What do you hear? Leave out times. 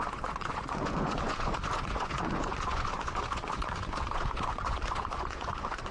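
Many horses' hooves striking an asphalt road in a rapid, continuous clatter of clip-clops as a group of riders moves along at a quick gait, with the hoofbeats of the ridden horse carrying the camera nearest.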